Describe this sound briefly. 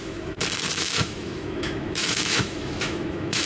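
Stick (arc) welding: short bursts of crackling arc as a steel hinge is tack-welded in place with a stick electrode.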